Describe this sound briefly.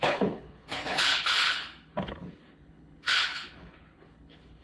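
Car bumper parts being handled on a work surface: a plastic bumper and its mounting brackets being turned over and moved, giving several sharp knocks and clunks and two longer scrapes.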